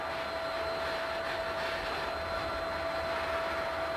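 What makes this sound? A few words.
freight train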